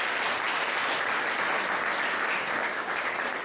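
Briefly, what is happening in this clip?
Audience applauding.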